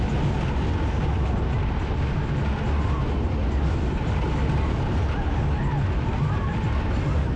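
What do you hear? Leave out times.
Matterhorn fairground ride running at speed, its cars going round the undulating track with a loud, steady rushing and rumbling noise.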